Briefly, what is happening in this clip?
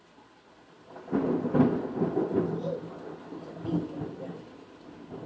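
Thunder.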